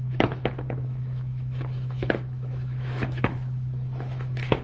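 A pair of Nike running shoes dropped onto a concrete garage floor, landing with two quick knocks, then feet worked into them with a few more knocks and scuffs, over a steady low hum.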